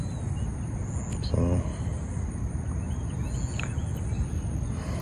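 Steady high-pitched chirring of insects in the background, with a few faint short chirps. A brief murmur of a man's voice about one and a half seconds in.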